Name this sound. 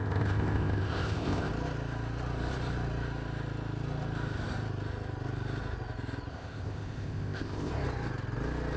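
motorcycle engine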